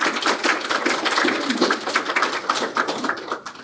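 Audience applauding, a dense patter of many hands clapping that thins out and fades near the end.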